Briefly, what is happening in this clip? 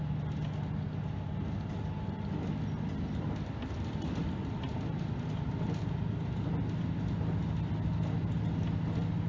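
KiHa 75 diesel railcar running along the line, heard from the driver's cab.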